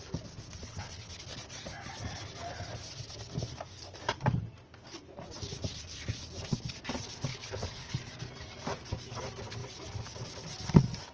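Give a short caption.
Wet 1000-grit sandpaper rubbed back and forth by hand over a plastic motorcycle fairing, a steady scratchy hiss: fine sanding to take out scratches before primer.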